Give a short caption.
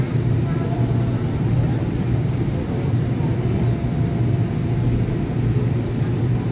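Interior of a light-rail car in motion: a steady low hum and rolling rumble from the train running along the track, with faint passenger voices underneath.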